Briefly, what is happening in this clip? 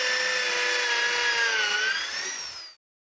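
Corded electric drill boring holes through a timber post, running faintly with its motor pitch rising and falling under load.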